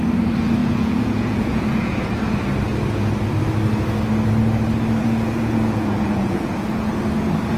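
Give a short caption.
Road traffic on a street.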